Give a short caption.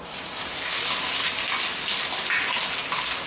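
Garlic fried rice sizzling in a nonstick wok, with a spatula scraping and knocking against the pan as the rice is stirred and pressed.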